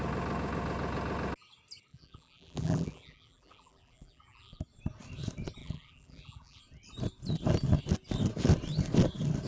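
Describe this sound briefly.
Hands handling and fitting small plastic pump parts and rubber tubing, with scattered clicks, taps and rustling, while small birds chirp in the background.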